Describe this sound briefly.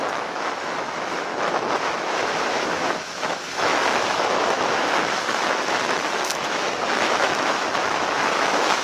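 Steady rush of wind noise on the microphone of a snowmobile riding at speed through loose snow, with the Arctic Cat M8's two-stroke engine running underneath.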